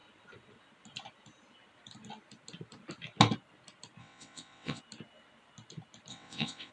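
Computer mouse buttons and keyboard keys clicking irregularly, with one louder click about three seconds in.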